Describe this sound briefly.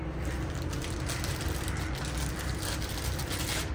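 Crackling and rustling of a small clear plastic bag as a plastic battery terminal cover is taken out of it.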